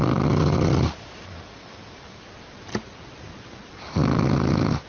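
Pug snoring in its sleep: two snores about four seconds apart, each lasting about a second, with a single sharp click between them.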